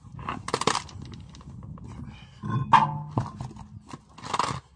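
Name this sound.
impact wrench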